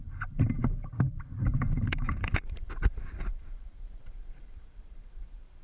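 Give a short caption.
Water slapping against a small skiff's hull.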